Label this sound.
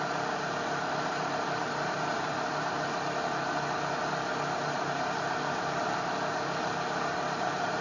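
milling machine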